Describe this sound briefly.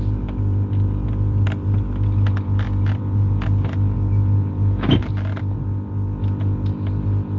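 Car engine running at low speed, a steady low hum heard from inside the cabin.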